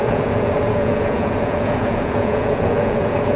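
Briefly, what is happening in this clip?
Combine harvester running under load while harvesting corn, heard from inside the cab: a steady machine drone with a constant whine running through it.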